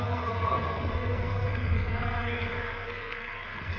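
Steady low hum of a large sports hall, with faint steady higher tones over it and a small click near the end.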